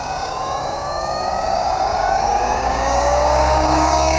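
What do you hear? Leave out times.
Goblin 500 Sport electric RC helicopter spooling up: a motor and rotor whine rising steadily in pitch and getting louder.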